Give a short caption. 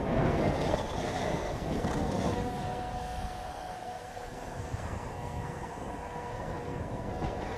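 Wind rushing over an action camera's microphone and skis hissing over groomed snow during a downhill run on a piste.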